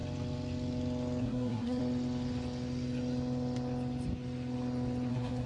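Single-engine aerobatic propeller plane in flight: the engine and propeller give a steady, even-pitched drone that swells slightly about a second in.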